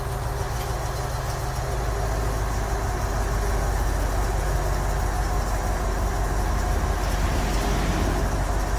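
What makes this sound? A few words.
truck engine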